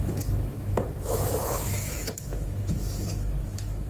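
Hands rubbing and sliding over a large cardboard box: a rough scraping of cardboard with a few sharp taps, the longest scrape about a second in.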